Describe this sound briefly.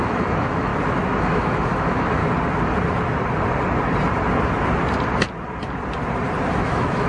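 Steady rushing noise of an airliner cabin in flight, from the engines and airflow.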